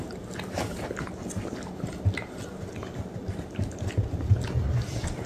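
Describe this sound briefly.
A dog licking another dog's ear: faint, irregular wet licking and lip-smacking clicks.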